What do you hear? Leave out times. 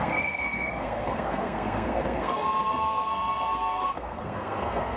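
7¼-inch gauge miniature railway train running along the track with a steady rumble.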